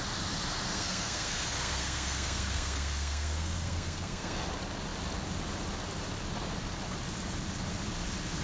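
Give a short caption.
Hurricane wind and heavy rain: a loud, steady rush of noise.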